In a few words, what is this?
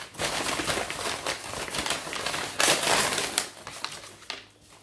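bag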